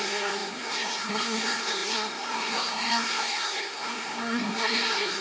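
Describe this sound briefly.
Electric hand planer running continuously as it is pushed across wooden boards.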